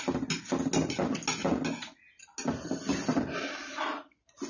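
Close-up eating sounds of instant noodles: wet chewing and short slurps, then one longer slurp lasting about a second and a half, a little past the middle.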